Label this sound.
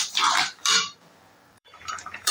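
spatula in wok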